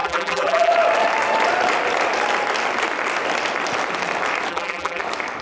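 Audience applauding after a talk, with a few voices cheering about half a second in; the clapping swells quickly and then slowly tapers off.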